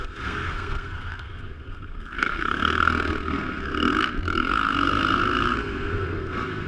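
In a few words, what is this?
dirt bike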